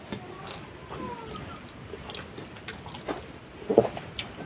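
Close-up chewing and mouth smacks of a person eating rice and curry by hand, with scattered soft clicks, the loudest about four seconds in.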